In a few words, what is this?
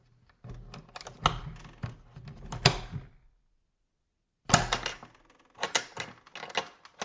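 door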